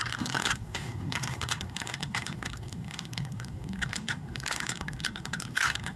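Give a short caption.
3x3 Rubik's cube turned rapidly by hand in a solve: a fast, irregular run of plastic layer-turn clicks and clacks, with a few short pauses.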